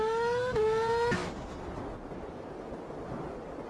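Motorcycle engine revving, its pitch rising steadily for about a second and a half, then giving way to a steady rush of wind and road noise.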